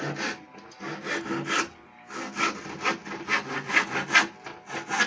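Hand saw with case-hardened teeth cutting through a wooden shelf board: quick, even back-and-forth strokes, with a short pause about one and a half seconds in.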